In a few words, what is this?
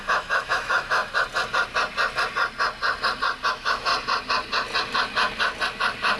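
warning bell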